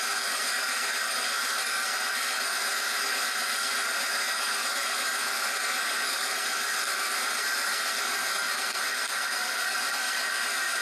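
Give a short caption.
Oil-film wear tester running under load: its electric motor drives the spinning shaft while the weighted test sample rubs against it in 0W-30 engine oil. It makes a steady, unchanging mechanical whine with a strong high tone.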